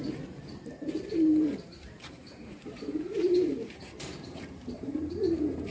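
Domestic pigeons cooing: four low coos, each rising and falling, about two seconds apart.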